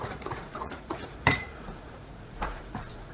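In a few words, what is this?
whisk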